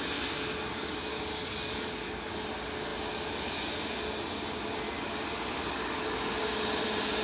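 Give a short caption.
Boeing 737 MAX 8's CFM LEAP-1B turbofans at taxi power.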